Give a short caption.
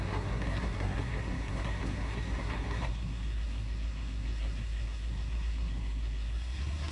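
Diesel engines of a mini excavator and a four-wheel-drive farm tractor running steadily while pulling a hedger truck out of deep mud. The engine sound changes abruptly a few times as separate clips are cut together.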